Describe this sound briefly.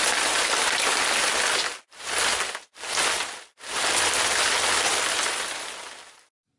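Single water drops plinking into water at irregular intervals, each with a short ringing pitch.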